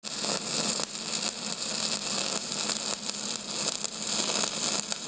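AC TIG welding arc buzzing and crackling steadily with a harsh hiss, starting just after the beginning.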